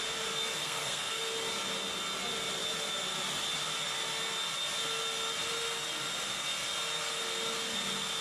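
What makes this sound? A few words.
electric motor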